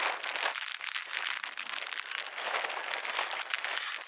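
Steady rain pattering, a dense crackle of drops.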